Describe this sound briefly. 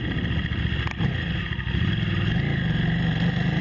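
KTM 950 Adventure S's 942 cc V-twin engine running steadily under way.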